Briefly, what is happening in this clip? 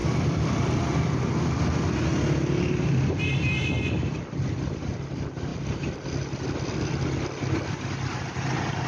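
Honda CG125 motorcycle's single-cylinder four-stroke engine running steadily while being ridden through street traffic.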